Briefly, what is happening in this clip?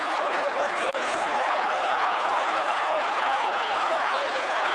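Football stadium crowd: the din of thousands of fans' voices, heard from the stand through a camcorder microphone, with single shouts rising above it now and then.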